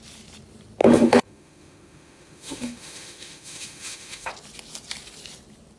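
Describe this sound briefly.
Steel pipe wrench parts handled and set down on a wooden tabletop: about six sharp metal clanks and knocks spread through, with small scraping and rustling of the parts and gloves between.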